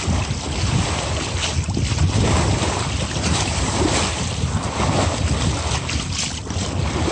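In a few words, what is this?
sailboat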